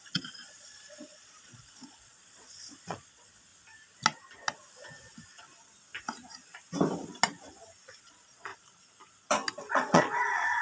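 Metal spoon and fork clinking and scraping against a plate of rice and chicken, in scattered sharp clicks. Near the end, a loud drawn-out pitched call lasting about two seconds.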